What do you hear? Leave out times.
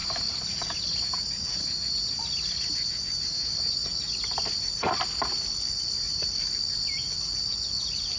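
Steady high-pitched insect chorus of two held tones.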